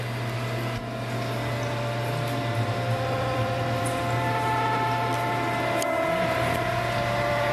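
A kitchen appliance running with a steady electric hum: a low buzz with several fixed higher tones above it, unchanging throughout.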